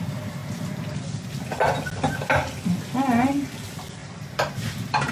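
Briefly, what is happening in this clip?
Dishes and cooking utensils clattering in a series of sharp clinks and knocks, over a steady frying sizzle.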